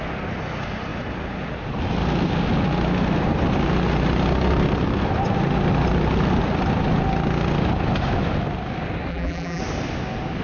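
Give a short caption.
Go-kart running at speed.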